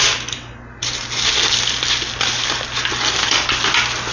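Plastic cling film and paper wrapping crinkling and rustling as a slab of raw beef is unwrapped by hand, in uneven crackles with a sharper one near the end.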